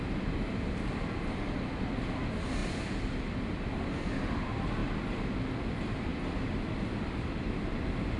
Sitting on the station platform waiting for the train, Station broadcast messages, More and more students appear, Binaural recordings, Sony PCM D50+ Soundman OKM II
Keelung City, Taiwan, 7 November 2013, 16:30